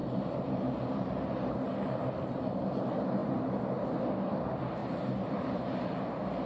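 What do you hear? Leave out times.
De Havilland Canada Dash 8 Q400's turboprop engines running steadily at low power on the ground: an even drone with a low propeller hum.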